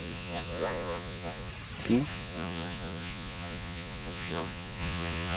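A steady, high-pitched chorus of insects shrilling without a break, growing louder about four and a half seconds in.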